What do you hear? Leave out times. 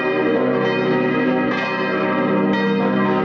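A peal of several church bells swinging and ringing together, their strokes following one another at a steady pace and their tones overlapping without a break.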